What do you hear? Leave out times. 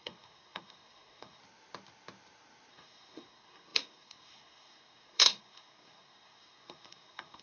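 Keys on a vintage HP-55 calculator being pressed one at a time: about a dozen short clicks at irregular intervals.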